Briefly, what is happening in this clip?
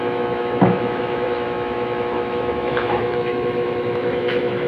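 A steady hum made of several held tones, with three sharp knocks from handling the washing machine's opened wiring and parts.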